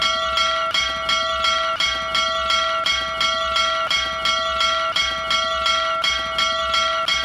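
Small brass bell rung rapidly by its clapper rope, about three strikes a second, its tone ringing on between strikes.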